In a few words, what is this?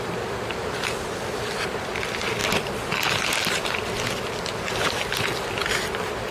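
cat chewing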